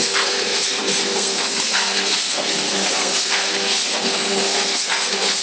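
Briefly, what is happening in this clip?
Rotary premade-pouch packaging machine running: a loud steady hiss with many rapid clicks and clatter and a steady hum.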